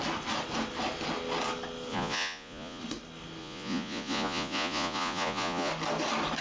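Knife sawing back and forth through a lemon on a plastic cutting board, quick rasping strokes about three a second. A sharp knock comes a little over one and a half seconds in, then a short pause before the strokes resume.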